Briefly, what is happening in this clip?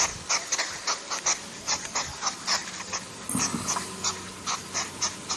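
European hedgehog snuffling and sniffing as it forages through grass.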